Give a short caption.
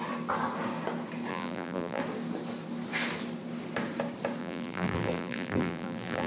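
A litter of pit bull puppies and their mother scrabbling and scuffling on a concrete floor: many short, irregular claw clicks and scrapes, over a steady low hum.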